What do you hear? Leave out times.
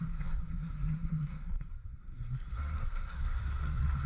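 1988 Nissan Terrano's engine running as the SUV drives off-road, its pitch rising and falling with the throttle.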